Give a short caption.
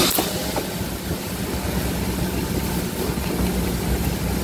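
Car running at low speed, heard from inside the cabin, with several short noisy bumps and rustles.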